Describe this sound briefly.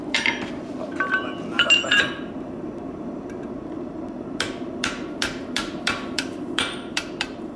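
Blacksmith's hammer striking a red-hot steel bar on an anvil in irregular runs of blows, some of them ringing briefly off the anvil. A steady low hum runs underneath.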